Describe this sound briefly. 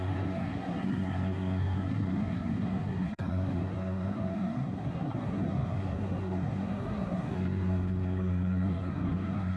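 Kubota combine harvester's diesel engine and machinery running steadily.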